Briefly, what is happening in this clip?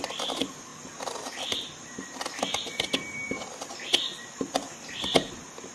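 Small gouge of a Flexcut Carvin' Jack folding carving tool cutting into a weathered wood block.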